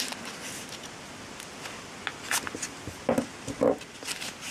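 Candles being picked up, moved and set down on a table, with soft handling rustles and a few light knocks. The two loudest knocks come about half a second apart, a little past three seconds in.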